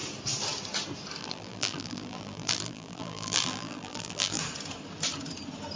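Breadstick flow-wrapping (pillow-pack) machine with autoloading infeed running: a steady mechanical hum with a sharp clack repeating a little under once a second, in step with its packing cycle.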